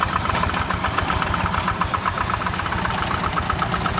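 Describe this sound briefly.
Single-cylinder Yanmar TF85 diesel engine of a walking hand tractor running steadily under load while plowing a rice paddy, with a rapid, even chugging beat.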